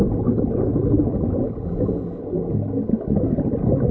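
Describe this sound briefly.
Muffled underwater rumble and gurgling of a scuba diver's regulator and exhaust bubbles.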